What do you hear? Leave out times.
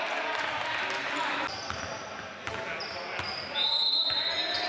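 A basketball game in a large gym: the ball bouncing on the hardwood floor, with scattered players' voices calling out. Everything echoes in the hall.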